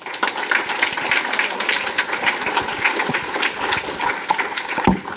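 A small audience clapping, a dense patter of hand claps that fades out near the end. A single sharp knock, the loudest sound, comes about four and a half seconds in.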